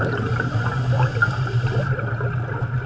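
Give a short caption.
Underwater air bubbles rising and bubbling steadily.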